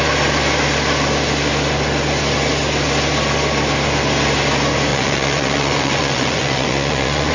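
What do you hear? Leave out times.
Large sawmill band saw running steadily as a squared timber beam is fed through its blade, a constant low machine drone under the hiss and rasp of the cut.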